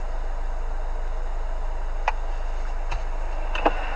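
Steady car cabin noise from a running car: a low hum under an even hiss, with a few faint clicks in the second half.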